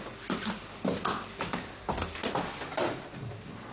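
A handful of light, separate knocks and clicks of objects being handled on a desk, the sharpest about a second in, over a quiet room background.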